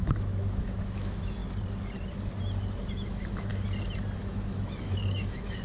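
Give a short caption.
A boat's outboard motor running with a steady low hum at slow speed.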